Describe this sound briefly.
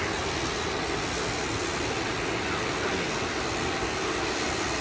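Steady, loud engine and air noise of an aircraft heard from on board, unbroken as it flies past the cliffs and comes down towards the runway.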